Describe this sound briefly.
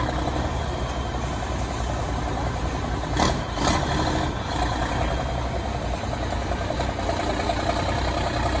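Diesel engine of an MAN TGS 8x8 trial truck running steadily as the truck crawls slowly through a rough dirt off-road section, with a few brief clicks or knocks.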